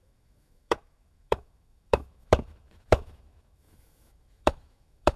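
A short log used as a mallet knocking a sharpened wooden stake into soft soil, wood on wood: seven sharp blows, a pause of about a second and a half after the fifth.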